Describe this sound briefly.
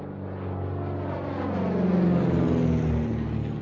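A propeller airplane flying past: it grows louder.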